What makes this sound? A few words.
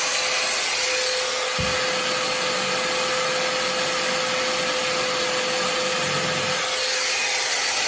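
power tool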